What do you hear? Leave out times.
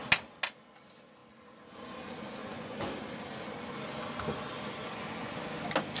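Traffic rumble passing by, with a couple of sharp clicks.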